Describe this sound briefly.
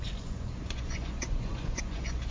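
A man chewing a bite of fried chicken sandwich close to the microphone: faint, irregular clicks and crunches over a steady low hum.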